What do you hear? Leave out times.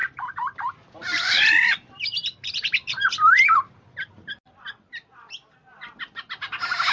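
Black-naped oriole calls.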